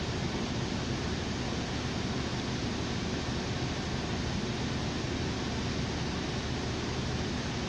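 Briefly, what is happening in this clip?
Steady cabin noise inside a 2007 New Flyer D40LFR diesel transit bus: an even rushing hiss over a low steady engine hum.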